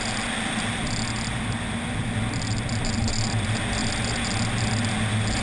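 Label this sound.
car engine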